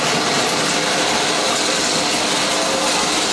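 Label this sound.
model train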